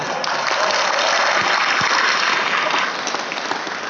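Audience applauding, loud for about three seconds and then dying away.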